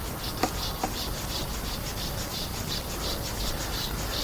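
Insect chirping at an even rate of about three short, high chirps a second, over a steady low rumble.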